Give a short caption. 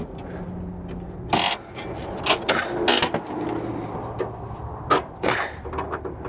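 A red plastic gas can and its spout being handled at a car's fuel filler: scattered clicks, knocks and short scrapes.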